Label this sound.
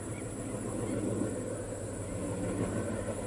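diesel locomotive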